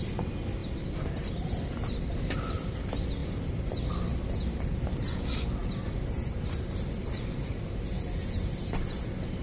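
A bird calling faintly over and over, a short falling chirp about twice a second, over low steady background noise. A single faint tap about eight and a half seconds in.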